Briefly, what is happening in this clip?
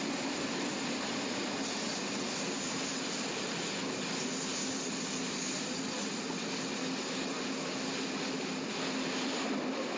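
Passenger coach wheels running over the rails of a steam-hauled train, heard from an open carriage window: a steady rumble and clatter.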